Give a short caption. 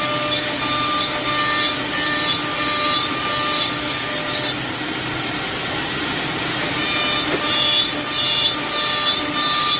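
Ten-spindle CNC mortising machine's router spindles running and cutting into wooden chair-leg blanks: a steady whine over the noise of wood being machined.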